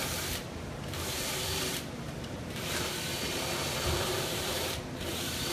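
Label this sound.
dental power tool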